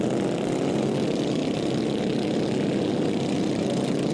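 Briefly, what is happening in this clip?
A pack of dirt-track racing karts with small single-cylinder Predator engines running hard, several engines overlapping. Their pitches rise and fall steadily as the karts accelerate, lift for the corners and pass by.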